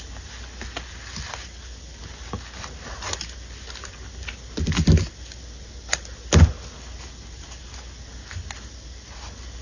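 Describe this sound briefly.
Handling sounds from tying a silk ribbon bow with scissors: soft rustling and a few sharp clicks.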